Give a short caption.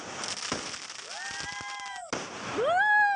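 Fireworks cake firing whistling shells in quick succession.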